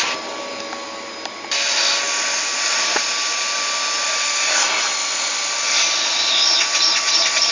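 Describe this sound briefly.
Vacuum cleaner switched on, its motor whining up to a steady pitch, while the Lego single-cylinder engine it drives by suction clatters rapidly.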